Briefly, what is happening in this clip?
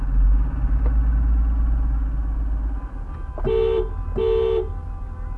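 Steady road and engine rumble of a moving car.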